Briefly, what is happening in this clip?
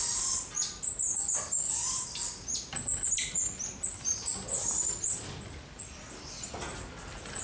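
Emperor tamarins giving many short, very high-pitched chirps and squeaks, with short clicks and scratching sounds among them.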